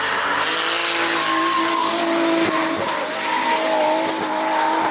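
Drift car sliding through a corner, its engine held at high revs with the tyres screeching in a continuous slide. It is loudest a couple of seconds in.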